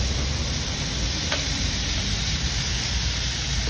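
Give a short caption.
Raw pork belly slices sizzling steadily on a hot grill pan over a portable tabletop stove.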